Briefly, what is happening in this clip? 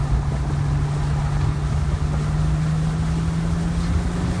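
2010 BMW 3 Series engine heard from inside the cabin under wind and road noise.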